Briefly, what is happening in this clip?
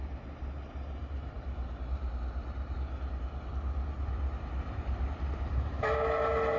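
Canadian Pacific 2816's steam whistle sounding a loud chord of several notes, blown long, long, short, long: the grade-crossing signal as the locomotive reaches the crossing.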